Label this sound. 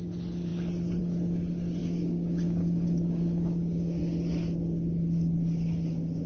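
engine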